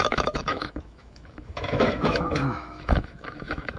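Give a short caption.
Handling noise: three bursts of scraping and rustling.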